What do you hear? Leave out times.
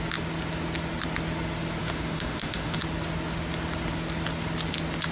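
Hamster nibbling and handling food, making faint, scattered small clicks of its teeth and claws on a plastic cup.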